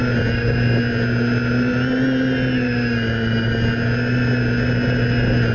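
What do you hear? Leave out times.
Six brushless motors and propellers of a DJI F550 Flamewheel hexacopter, heard from the onboard GoPro, buzzing steadily in flight with a pitch that wavers slightly as the motors adjust.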